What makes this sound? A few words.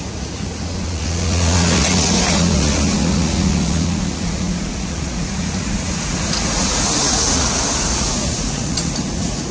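road traffic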